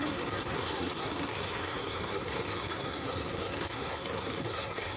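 Lathe running while a rear-toolpost parting tool cuts through a cast iron bar, a faint steady sound without chatter.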